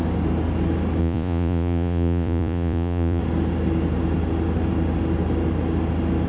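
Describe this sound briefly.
1994 Toyo crystal pleating machine running.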